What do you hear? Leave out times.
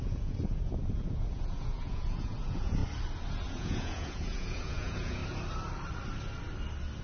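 A motor vehicle passing on the street.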